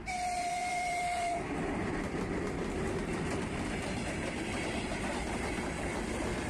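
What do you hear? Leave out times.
VL11 electric locomotive approaching with a long freight train, growing louder.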